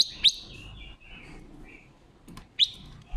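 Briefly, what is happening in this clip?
Caged silver-eared mesia, a female decoy bird, singing in several short bursts of quick chirps and sliding whistled notes, with pauses between the bursts.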